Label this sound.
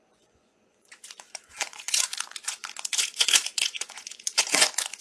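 card pack wrapper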